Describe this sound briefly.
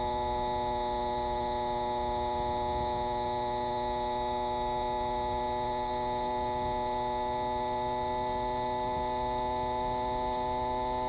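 Two-stroke 80cc-class motorized bicycle engine (AF80 crank, 49 mm cylinder) under way.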